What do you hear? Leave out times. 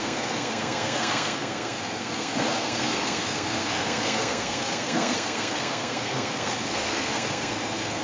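Arc welding on a steel gate frame: the electrode arc sizzles and crackles steadily and without a break.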